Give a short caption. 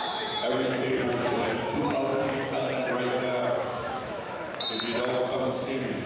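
Wrestling referee's whistle blown in a gym.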